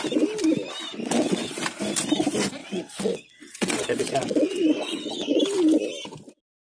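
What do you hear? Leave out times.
Several domestic pigeons cooing, a continuous overlapping chorus of low wavering coos.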